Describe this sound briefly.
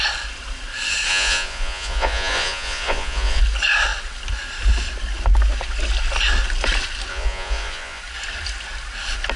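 Knocks and thumps as a fallen enduro motorcycle is handled and lifted upright on a rocky streambed.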